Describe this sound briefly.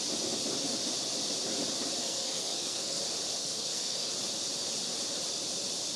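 Steady outdoor ambience: an even, high-pitched hiss over a low, shifting rumble.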